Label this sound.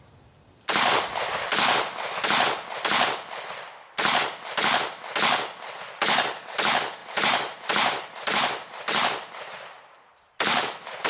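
rifle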